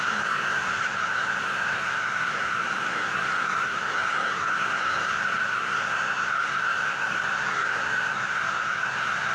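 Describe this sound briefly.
Circular looms weaving raffia tape fabric, running with a loud, steady mechanical hiss and whir that has a strong high-pitched band and does not change.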